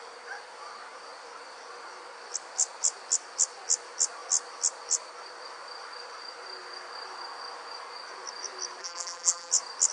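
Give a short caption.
Night insects calling: a steady high-pitched trill.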